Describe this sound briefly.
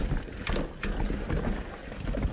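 Mountain bike riding down a dirt trail: tyres rolling on dirt and the bike rattling.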